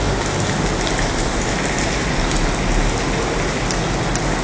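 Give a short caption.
Bhatura deep-frying in hot oil in a kadhai: a steady sizzle with fine crackling as the dough puffs up in the bubbling oil.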